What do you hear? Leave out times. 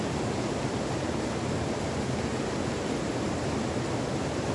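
A shallow rocky stream pouring over small cascades between boulders: steady, unbroken rushing water.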